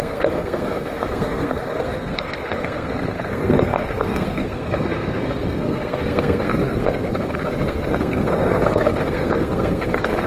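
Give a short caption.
Mountain bike riding over dirt and loose stones: steady tyre noise on the trail with scattered sharp knocks and rattles of the bike over rocks.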